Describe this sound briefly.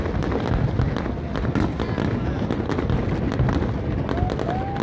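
Aerial fireworks display going off: a dense, continuous run of bangs and crackles.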